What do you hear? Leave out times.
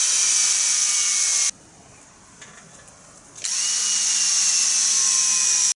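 Cordless drill boring mounting holes through a new acrylic number plate.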